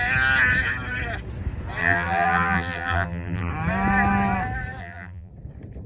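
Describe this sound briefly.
Calves bawling, three long calls one after another, over a low rumble.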